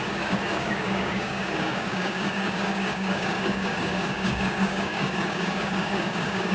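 Thermomix food processor running at speed 8, its blade chopping a brim-full bowl of raw chicken and stock ingredients: a loud, steady motor hum with the churning of the food.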